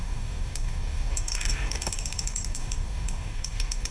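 Spinning reel clicking as it is cranked against a hooked, fighting fish: scattered sharp ticks, with a quick run of them about one and a half seconds in, over a low steady rumble.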